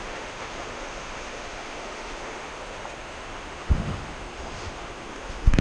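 Creek water rushing steadily over stones. A low thump comes about four seconds in, and louder low thumps and rumble come near the end.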